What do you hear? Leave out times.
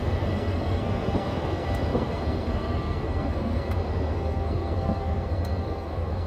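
DFB-class diesel-electric locomotive running with a steady low engine drone as the passenger train moves slowly past the platform, with a few faint high whines above it.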